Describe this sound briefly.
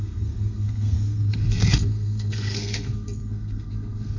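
Steady low hum of a motor yacht's onboard machinery, heard below deck.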